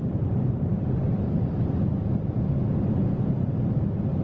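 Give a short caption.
Water running from an airliner lavatory tap into the small basin over a steady hiss.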